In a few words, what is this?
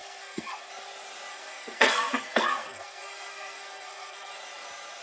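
heat gun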